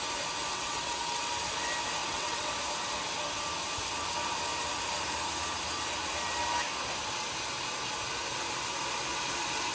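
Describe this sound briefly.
Sawmill saw running with a steady, even noise and a faint constant whine.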